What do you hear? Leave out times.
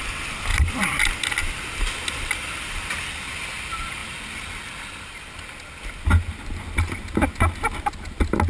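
Handling knocks and bumps on a GoPro in its housing as it is carried, over a steady background hum.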